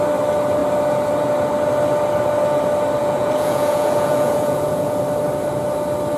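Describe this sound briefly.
Steady electrical hum with a few held tones from parked electric trains standing powered up with their lights on, their onboard electrical equipment running.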